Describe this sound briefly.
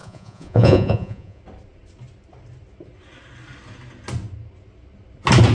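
A homemade tube ball launcher being worked and fired, sending a tennis ball at a strung tennis racket.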